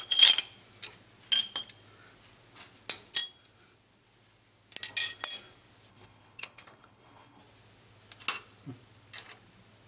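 Steel hex keys clinking and tapping against the cast-iron lathe bed and its socket-head bolts as the gap-piece bolts are worked loose. A dozen or so sharp metallic clinks come at irregular intervals, some ringing briefly, with a quick cluster about five seconds in.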